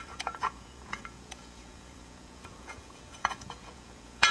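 Small metal parts of a phoroptor's support bracket and shaft clicking and clinking as they are handled and the shaft is worked loose, in scattered irregular taps, a quick cluster at the start and the loudest clack near the end.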